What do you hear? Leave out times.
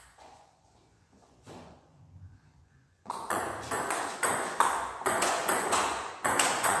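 Table tennis rally: a celluloid-type ball struck by rubber paddles and bouncing on the table, each hit a sharp tick with a ringing echo from the hall. A few scattered hits come first.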